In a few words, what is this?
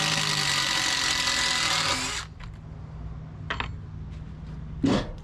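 cordless drill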